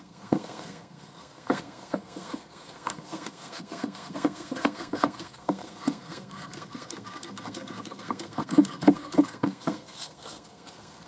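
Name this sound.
rustling debris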